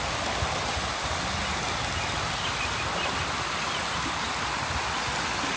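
Shallow river running over rocks: a steady rush of water.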